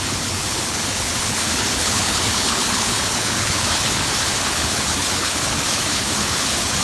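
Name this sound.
waterfall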